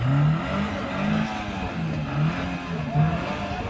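Maruti Suzuki Gypsy 4x4's engine revving up and down in repeated surges.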